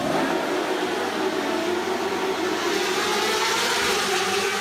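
A grid of 600cc supersport race motorcycles launching together at a race start, many engines revving and climbing in pitch at once as the pack pulls away.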